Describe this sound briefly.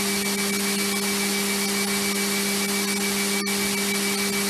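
DMG Mori DuraVertical 1035eco machining centre's spindle running steadily at its top speed of 12,000 RPM, spinning free without cutting. It makes one constant, unchanging pitch over a hiss.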